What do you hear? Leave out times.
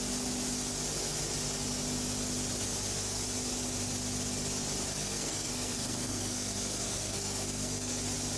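Gravity-feed pneumatic spray gun hissing steadily as it sprays paint onto a car body, over a steady machine hum.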